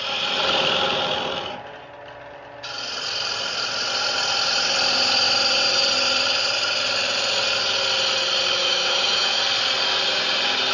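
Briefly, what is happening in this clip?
3/8" bowl gouge cutting into the inside of a wooden bowl blank spinning on a lathe: a loud, steady hiss of shavings peeling off, hollowing the bowl with the three-part bowl cut.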